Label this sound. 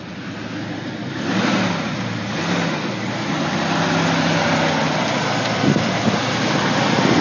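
truck engine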